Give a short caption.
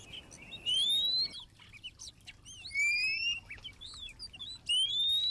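Female Oriental magpie-robin (kacer) calling: a dense run of scratchy chattering notes.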